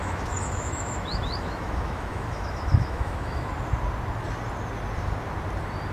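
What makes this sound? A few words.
birds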